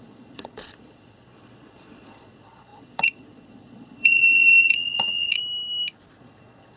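SkyRC T100 battery charger beeping as its buttons are pressed. A couple of clicks come first, then a short key beep, then three long high beeps, each a little higher in pitch, as the NiMH charge starts.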